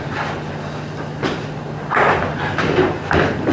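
A single sharp impact with a brief ring about one and a half seconds in, followed by a few faint taps.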